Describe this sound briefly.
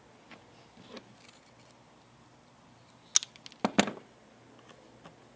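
Small handling noises of wiring an amplifier's screw terminal block: scattered clicks and rustles of wire and a screwdriver working the terminal screws.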